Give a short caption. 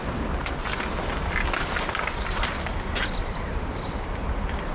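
Outdoor ambience.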